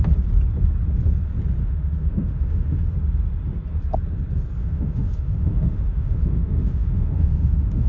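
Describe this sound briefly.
Steady low rumble inside a car's cabin as it drives slowly over a wooden plank pier deck: tyres rolling on the boards together with the engine.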